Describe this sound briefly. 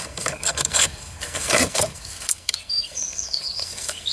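Scattered clicks, knocks and rustling of a car's plastic gear-lever surround and cloth gear boot being handled and lifted off the gear lever.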